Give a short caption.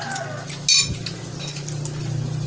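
Sharp, ringing clinks of glassware and dishes.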